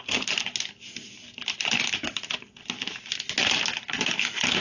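A small plastic packaging bag crinkling and rustling as it is handled and torn open to get the tweezers out, in three bursts with short quiet gaps.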